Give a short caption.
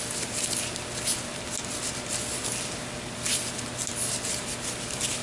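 Wooden knitting needles clicking softly and irregularly as stitches are worked around a sweater on a circular needle.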